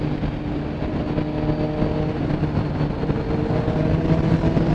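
Motorcycle engine running at a steady cruise, heard from a helmet-mounted camera, with a constant rush of wind and road noise over it.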